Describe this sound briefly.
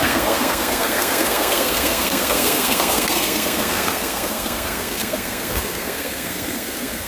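Rain-swollen mountain stream rushing and trickling over rocks, a steady wash of water noise.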